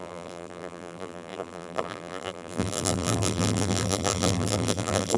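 Ratchet strap being cranked tight over a kayak: a fast run of ratchet clicks starts about two and a half seconds in and lasts about two and a half seconds, after a few scattered clicks.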